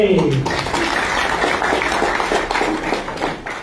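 Audience applauding: dense, loud clapping that starts about half a second in, right after a man's shouted line, and dies down near the end.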